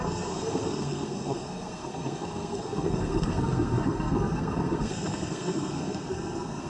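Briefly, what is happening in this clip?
Muffled underwater sound picked up through a camera housing.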